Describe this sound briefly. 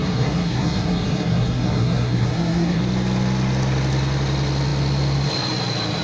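Diesel engine of a Kenworth long-nose semi-truck running close by with a steady deep hum.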